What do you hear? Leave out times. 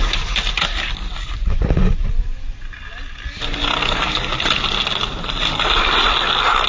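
Skateboard riding on pavement: wheels rolling over rough ground.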